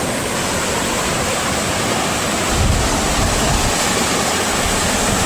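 Small waterfall spilling over layered rock ledges into a shallow creek pool, a steady rush of falling water. A brief low rumble comes in about three seconds in.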